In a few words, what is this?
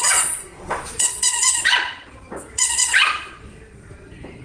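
puppy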